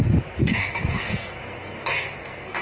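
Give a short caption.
Metal cutlery clinking and scraping against plates and dishes at the table, in scattered sharp clicks.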